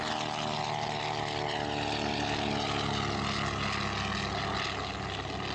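Grumman TBM Avenger's Wright R-2600 twin-row radial engine and propeller running at power in a low flyby, the pitch sliding steadily down as the plane passes and the sound easing slightly near the end.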